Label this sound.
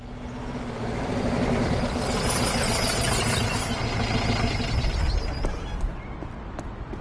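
footsteps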